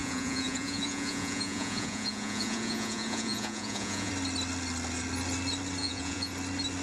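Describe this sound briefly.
Caterpillar 623G elevating scraper loading dirt: its diesel engine runs steadily under load, with a faint high whine and rapid ticking from the chain elevator.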